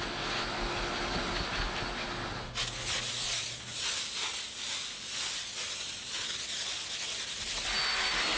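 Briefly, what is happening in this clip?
A vacuum nozzle runs over a cloth car seat cushion.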